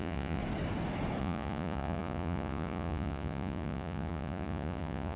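Heavy surf on a rough monsoon sea: breaking waves make a loud, steady rush of noise with a deep low rumble. The sea is at the height of its khareef-season churning.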